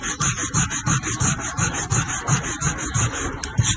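Eraser rubbing quickly back and forth on paper, erasing a pencil line, in fast, even strokes of about five a second.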